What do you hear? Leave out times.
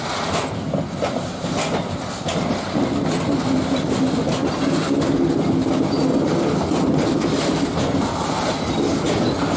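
Freight train of covered steel-coil wagons rolling slowly past, wheels clacking over the rails.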